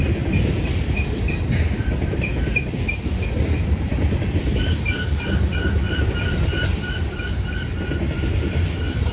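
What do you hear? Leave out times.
A freight train passing.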